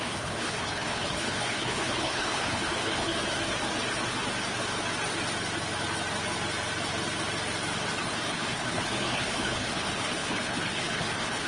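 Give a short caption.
Boom truck's diesel engine running steadily while it powers the hydraulic crane lifting a truck cab, swelling slightly a few times as the crane works.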